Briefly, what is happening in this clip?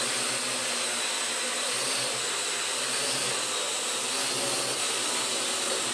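Parrot AR.Drone quadcopter in flight: its four electric motors and propellers give a steady high whine.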